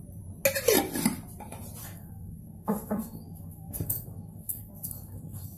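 Scattered light clinks and knocks of kitchenware around a pan on the stove, with a short cough-like vocal sound about half a second in, the loudest thing heard, and a smaller one about three seconds in.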